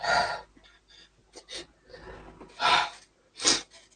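A man breathing out hard three times, faint short sighing breaths, against the burn of very hot chilli ramen in his mouth.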